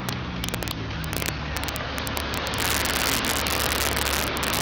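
Street traffic running past: a steady low engine hum, with a vehicle's noise swelling loudly as it passes close in the second half.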